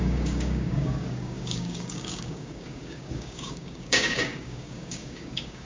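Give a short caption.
A person eating noodles and seaweed wrap close to the microphone.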